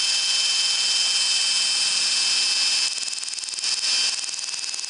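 Cordless drill running fast, spinning a pitch pine rod through a hole in a metal plate so the plate shaves it into a round dowel: a steady high whine with the hiss of the wood being scraped. About three seconds in it becomes quieter and uneven.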